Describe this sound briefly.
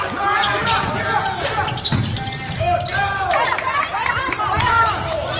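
Basketball game on a hardwood gym floor: sneakers squeak again and again as players cut and stop, and the ball thumps on the floor, echoing in the hall.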